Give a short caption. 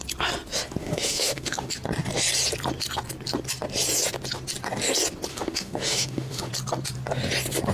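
Close-up eating sounds: marrow being sucked out of braised lamb bones, with slurps, chewing and irregular wet smacking clicks. A faint steady low hum lies underneath.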